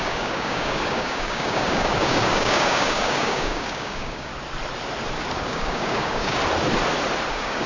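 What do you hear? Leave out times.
Sea surf breaking on the shore.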